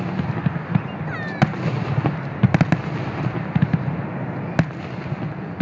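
Aerial fireworks going off: scattered sharp bangs and cracks, with a quick cluster of several about two and a half seconds in.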